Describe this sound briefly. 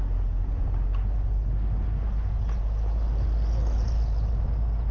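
Car driving along a dirt road: a steady low rumble of engine and tyres on the dirt.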